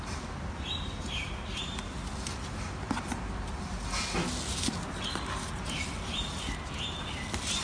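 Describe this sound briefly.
Birds chirping in short phrases a few times over a steady low rumble, with rustling and light clicks as a ribbon is untied and pulled off a cardboard gift box.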